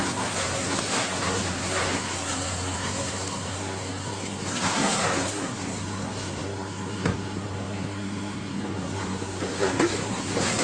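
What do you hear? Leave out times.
Caterpillar high-reach demolition excavator running with a steady engine hum and a hydraulic whine that comes and goes, while brick masonry crashes and crumbles in several bursts as the boom tears into the building's wall.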